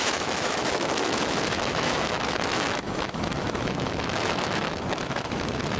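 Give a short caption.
Helicopter in flight, its engine and rotor noise mostly buried under heavy wind rushing over the microphone.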